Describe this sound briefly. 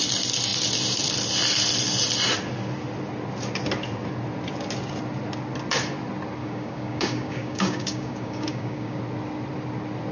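Stick (SMAW) welding with an E6013 electrode on half-inch steel bar.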